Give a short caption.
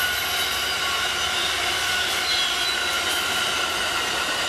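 A freight train of covered hopper cars rolls past.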